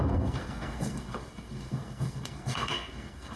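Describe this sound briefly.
Pieces of a plywood kit being handled on a wooden workbench.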